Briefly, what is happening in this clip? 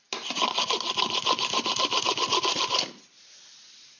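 A hand-held pad rubbed rapidly back and forth over laminate flooring, smoothing the hard-wax fill in a burn mark.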